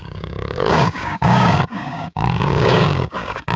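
Jaguar roaring in a series of short, harsh calls separated by brief breaks, the loudest about a second in.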